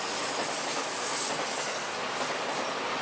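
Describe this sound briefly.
Electric train passing close by on a curve.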